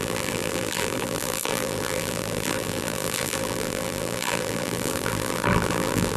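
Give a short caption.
Tarot cards being drawn from the deck and laid on a cloth-covered table.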